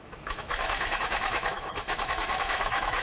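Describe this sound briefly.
Mandarin peel being grated on a stainless steel box grater: fast rasping strokes in three long runs, with a few short clicks in the pauses between them.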